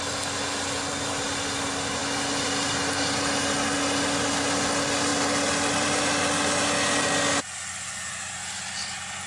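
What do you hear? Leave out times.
Massey Ferguson tractor's diesel engine running steadily under load while pulling a Lemken tillage implement.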